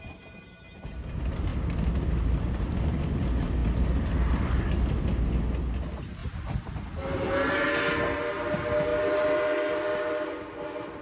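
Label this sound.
train whistle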